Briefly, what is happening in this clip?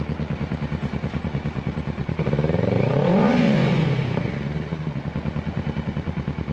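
Kawasaki Z650's parallel-twin engine with a Two Brothers aftermarket exhaust idling steadily.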